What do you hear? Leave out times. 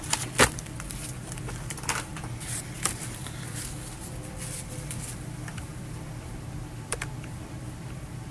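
A steady low hum.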